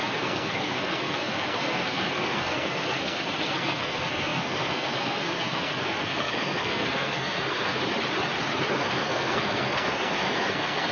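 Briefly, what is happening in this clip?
Rushing stream water pouring over rocks in a small cascade: a steady, full splashing hiss.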